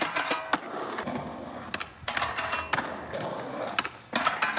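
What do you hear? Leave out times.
Skateboard wheels rolling over concrete and asphalt, broken many times by sharp clacks as the board is popped and lands during flat-ground tricks.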